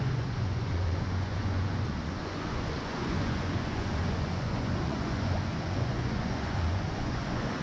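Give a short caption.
Steady rush of moving water in a lazy river, with an uneven low rumble underneath.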